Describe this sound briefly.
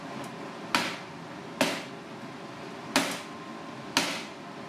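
Kitchen knife chopping down through fish fins onto a plastic cutting board.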